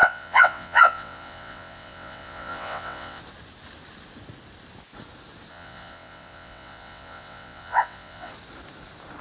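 Hare-hunting dog barking: three quick, loud barks at the start, then one more bark about eight seconds in. It is a hound giving tongue while working cover for hare.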